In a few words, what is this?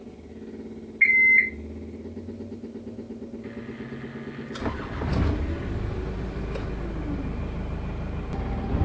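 boat engine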